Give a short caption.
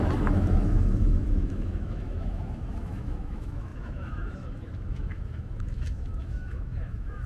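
An SUV driving past at low speed.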